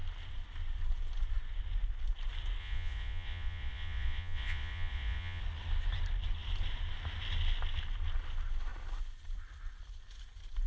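Wind buffeting a GoPro's microphone as a mountain bike rides fast down a dirt forest trail, mixed with tyre noise and the bike rattling over the ground. It eases briefly near the end, then a sharp knock.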